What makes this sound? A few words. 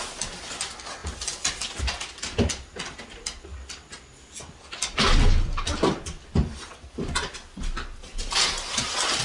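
door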